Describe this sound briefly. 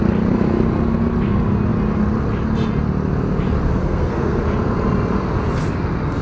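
Motorcycle engine running as it rides through slow traffic, its pitch rising and falling with the throttle, over steady wind and road noise.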